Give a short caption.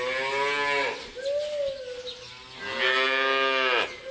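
Cattle mooing, several long calls one after another.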